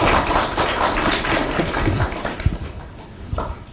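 Audience applauding; the clapping dies away about three seconds in.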